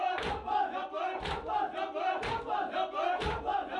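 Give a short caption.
Group of men chanting a mourning lament in unison while beating their chests with their hands (matam) in a steady rhythm.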